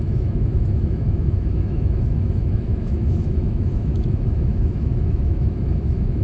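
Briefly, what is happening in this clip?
Airbus A350 cabin noise on the landing approach: a steady, loud, low rumble of engines and rushing air, heard from a window seat over the wing.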